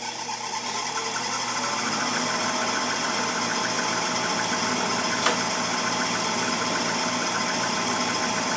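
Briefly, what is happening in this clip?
Tempstar gas furnace starting up.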